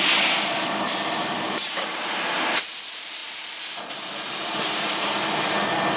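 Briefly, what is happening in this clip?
Cup vacuum forming machine running: a steady mechanical noise with faint hum, broken several times by loud hisses of compressed air.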